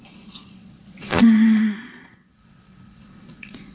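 A sharp click about a second in, followed straight away by a short hummed vocal sound from a woman's voice lasting about half a second; otherwise near silence.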